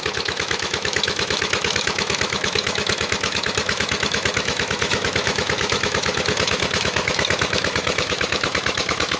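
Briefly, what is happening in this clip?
Diesel engine driving a tubewell pump, running steadily with rapid, evenly spaced exhaust beats.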